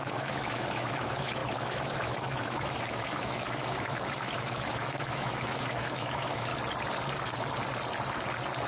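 Fish-head asam pedas gravy simmering in a pot: a steady bubbling with many small pops, over a steady low hum.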